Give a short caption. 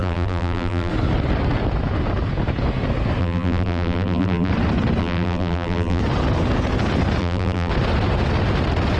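2019 Yamaha R6's inline-four engine running hard on track, its pitch rising and falling, under heavy wind rush over the microphone.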